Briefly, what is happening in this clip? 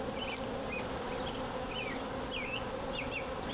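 Honeybees humming around an opened hive box, under a steady high-pitched whine.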